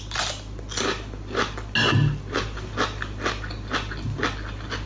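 Crunching and chewing of raw cucumber: a steady run of crisp crunches, about three a second.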